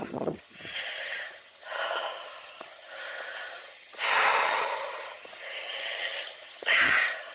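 Heavy panting of a hiker climbing a steep hill under a full rucksack: loud breaths in and out, roughly one a second, the strongest about three and a half and six and a half seconds in.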